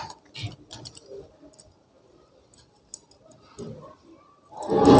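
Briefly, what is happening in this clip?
Small clicks and handling noise of wire and a plastic switch board as a regulator wire is fitted to the switch's brass screw terminal.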